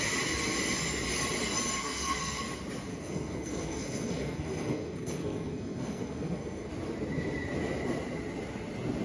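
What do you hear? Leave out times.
Merseyrail electric multiple unit pulling out of an underground station and picking up speed.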